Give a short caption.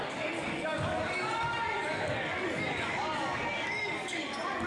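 Basketball game in a gymnasium: a ball being dribbled on a hardwood floor amid many voices of players, coaches and spectators calling and shouting, all echoing in the large hall.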